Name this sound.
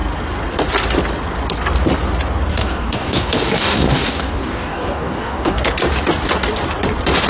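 breaking glass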